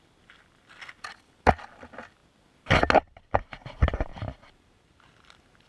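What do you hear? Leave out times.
Loose gravel crunching and scraping close to the microphone as the camera resting on the rocks is shifted.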